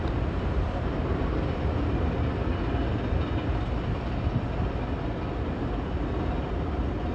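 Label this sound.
jet airliner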